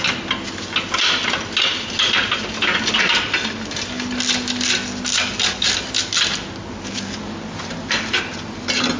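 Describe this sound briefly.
Hand ratchet wrench clicking in spurts as bolts are undone on a steel underbody brace, with clinks of metal as tools and parts are handled.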